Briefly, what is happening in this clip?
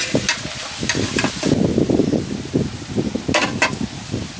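A metal ladle clinks and scrapes against a perforated metal steamer tray as steamed squid and lemongrass are scooped out, with wet clattering handling.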